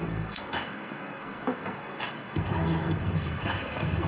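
A sharp metallic click about half a second in and a fainter click about a second later, from the blade lock of a Spyderco Pollywog folding knife being worked by hand. A faint low hum comes in about halfway through.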